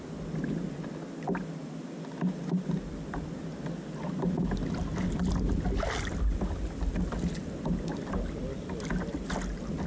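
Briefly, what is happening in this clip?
Small waves lapping and slapping against the plastic hull of a sit-on-top kayak, with scattered knocks and clicks throughout.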